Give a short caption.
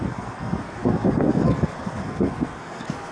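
Wind gusting on the microphone in irregular bursts over a steady windy hiss.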